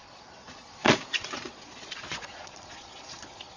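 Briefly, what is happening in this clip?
Sparse wooden knocks and cracks.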